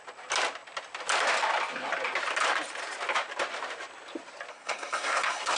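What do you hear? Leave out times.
Rod hockey table game in play: the control rods rattle and spin, and the plastic player figures and puck clack against each other and the boards in irregular bursts, with a few much louder sharp hits.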